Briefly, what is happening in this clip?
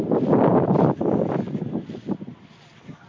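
Wind buffeting the microphone.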